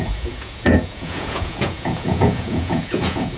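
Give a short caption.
Hand-operated canning seamer cranked around a metal lid to seal it onto a glass jar.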